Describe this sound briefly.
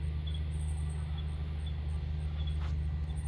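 A steady low engine hum that holds even throughout.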